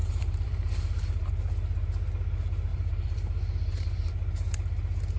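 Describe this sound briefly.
Farm tractor's diesel engine idling steadily, a low pulsing rumble, with a few faint clicks.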